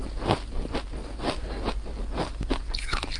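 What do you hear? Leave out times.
Close-miked biting and chewing of soft shaved ice dusted in powder.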